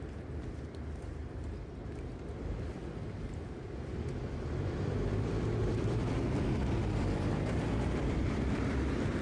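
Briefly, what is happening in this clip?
City street traffic going by.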